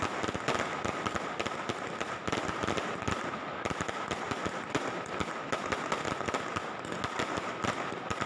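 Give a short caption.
Fireworks going off in a dense, continuous barrage of rapid cracks and pops from aerial bursts, with no let-up, and a steady high tone running underneath.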